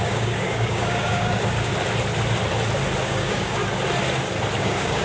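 Motorboat engine running steadily, a constant low hum, with water and wind noise around it.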